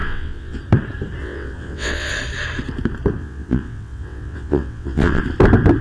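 Scattered pops of paintball fire. From about four and a half seconds in, a Planet Eclipse CS1 paintball marker fires loud, fast strings of shots.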